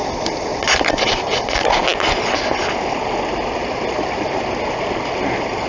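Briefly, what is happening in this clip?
Creek water running through and past a beaver dam of piled sticks, a steady rushing.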